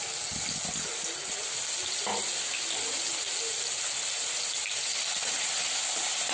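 Finely chopped onion sizzling in hot oil in a kadhai: a steady hiss, getting a little louder in the second half. A spatula knocks and scrapes against the pan as stirring begins near the end.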